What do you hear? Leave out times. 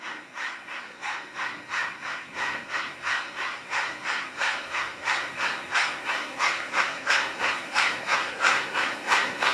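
HO-scale model steam locomotive's sound.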